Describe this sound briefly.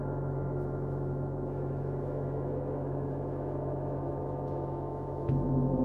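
Several large hanging gongs played with soft mallets, ringing on together in a slow improvisation.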